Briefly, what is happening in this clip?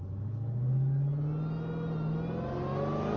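Supercharged 6.2-litre HEMI V8 of a Dodge Challenger Hellcat with a newly fitted cold air intake, accelerating hard as heard from inside the cabin.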